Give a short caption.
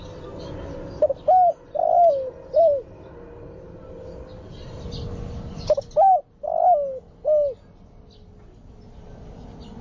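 Male spotted dove cooing, its call to a female.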